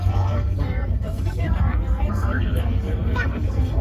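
Passengers chatting inside a crowded aerial cable car cabin over the cabin's steady low running rumble as it travels down the cable.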